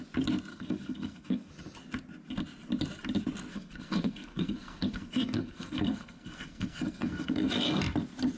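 A stiff filter belt being fitted by hand onto a vending-machine tea brewer: irregular crinkling and rubbing of the belt sheet against the brewer's plastic and metal parts, with small knocks, and a longer scrape about eight seconds in.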